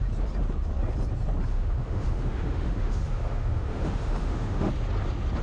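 Toyota FJ Cruiser's 4.0-litre V6 running under load through deep sand, a steady low rumble with wind noise on the microphone and scattered knocks and rattles.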